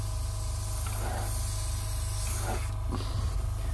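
Airbrush spraying a light mist of paint past a masking-tape edge, a steady hiss that cuts off about three seconds in.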